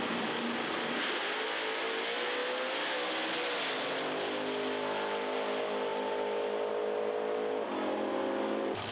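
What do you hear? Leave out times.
Drag cars' engines revving hard and launching down the strip, their pitch climbing, holding high and dropping as they pull away and shift.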